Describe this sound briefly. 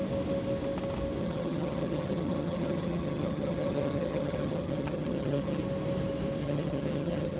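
Cabin noise inside an Embraer E190 airliner taxiing: the GE CF34 turbofan engines at low taxi power make a steady rumble with a constant mid-pitched whine.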